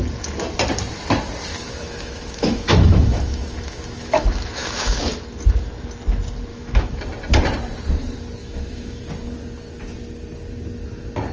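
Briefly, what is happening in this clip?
Ripe plantain slices frying in shallow oil in a nonstick pan, sizzling steadily, with scattered clinks and knocks of a slotted metal spatula lifting the pieces out.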